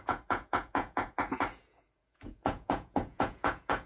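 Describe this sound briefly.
Large kitchen knife chopping tender, slow-cooked beef on a wooden cutting board.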